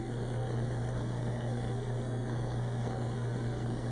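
Steady low hum with a faint even hiss, with no distinct knocks or splashes.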